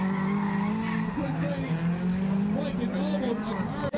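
Two drift cars running side by side in a tandem drift, engines held at high revs while the rear tyres skid and squeal sideways. The engine note holds steady, then wavers in the second half.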